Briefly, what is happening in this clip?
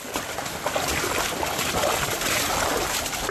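Rainwater running and trickling down a rocky trail, with occasional splashing footsteps through it.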